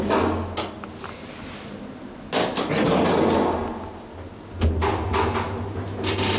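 Hydraulic elevator car doors and machinery: a steady hum cuts out just after the start, a few clicks follow, then a loud rattling door movement about two and a half seconds in. Near the middle a thud comes and the hum starts again, with more knocking and rattling after it.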